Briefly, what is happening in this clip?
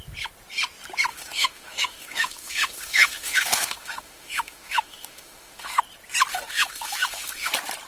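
A wild duck quacking in rapid repeated calls as it is grabbed by hand in shallow muddy water, with splashing as it struggles.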